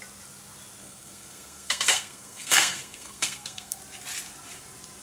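Chopped dates being tipped from a bowl into a nonstick frying pan, with a few sharp clinks and knocks of bowl and utensil against the pan; the loudest comes about two and a half seconds in.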